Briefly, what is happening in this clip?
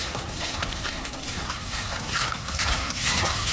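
Hands digging and squelching in wet mud and shallow water, a dense run of small wet crackles and sloshes.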